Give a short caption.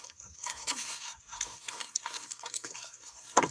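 Wet gill net being hauled by hand over the side of a wooden outrigger canoe: water dripping and splashing off the mesh, with irregular small clicks and knocks as the net and its weights come aboard.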